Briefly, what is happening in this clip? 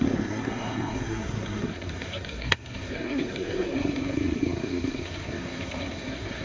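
Boeing 777 jet engines running with a steady rumble as the airliner rolls along the runway after landing.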